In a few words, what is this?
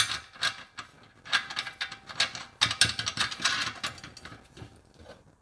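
metal hardware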